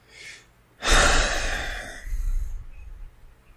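A man breathes in briefly, then lets out a long, heavy sigh about a second in, lasting about two seconds and trailing off.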